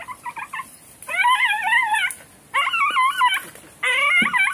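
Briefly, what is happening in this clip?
A puppy crying out in about six bouts of high, wavering whimpering cries, frightened and in pain as it is pulled from under a concrete slab.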